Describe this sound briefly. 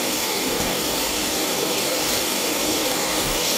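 Steady, soft hiss of falling rain, even and unbroken.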